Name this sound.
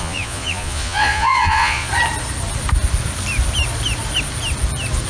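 duckling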